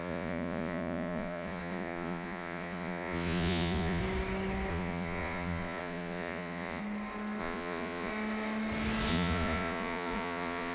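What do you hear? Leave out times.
Holden HQ Kingswood race car engine heard from inside the cabin under racing load.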